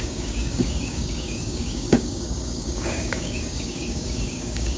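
Outdoor background with faint, quickly repeated high chirps for the first few seconds, broken by a few sharp knocks, the loudest about two seconds in.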